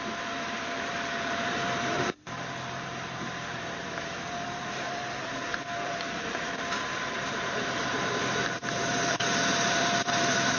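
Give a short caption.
Diesel multiple unit running steadily at the platform, a steady engine noise with a high whine.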